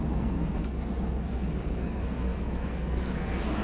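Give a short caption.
A car's cabin heard while it is driven.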